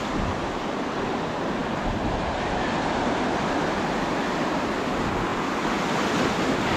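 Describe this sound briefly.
Steady wash of ocean surf, with wind buffeting the microphone.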